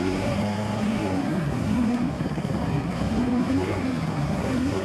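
Lada VAZ-2104 estate's engine revving up and down several times, about every second and a half, as the car is driven in tight circles.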